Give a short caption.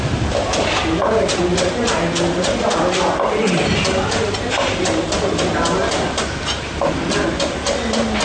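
Cleaver chopping turmeric leaves on a thick wooden chopping board.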